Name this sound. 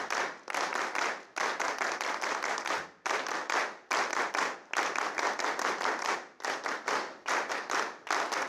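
clapping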